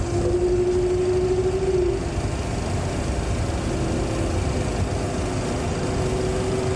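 Simulated engine noise of a Boeing 737 Classic full-flight simulator, its CFM56 jet engines at low thrust: a steady low rumble with a whining tone that is strong for the first two seconds, weakens, and comes back near the end.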